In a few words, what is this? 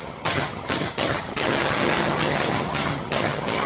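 mortar firecracker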